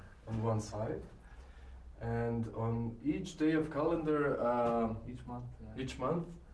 Maribor, Kibla - things on walls
Maribor, Slovenia, 18 November, 17:59